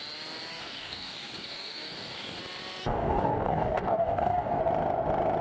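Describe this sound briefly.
Go-kart engine running on track, its pitch climbing and dropping repeatedly as the kart accelerates and lifts for corners.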